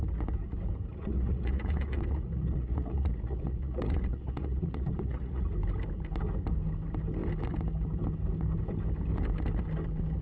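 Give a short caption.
A small motorboat's outboard motor running at low idle under wind buffeting on the microphone and choppy water against the hull.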